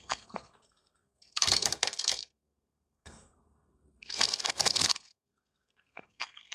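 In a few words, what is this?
plastic crushing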